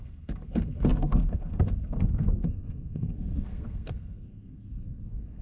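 Irregular knocks and clatter of gear being handled in a plastic fishing kayak, busy for about three seconds, then a single sharp click about three and a half seconds in before it goes quieter.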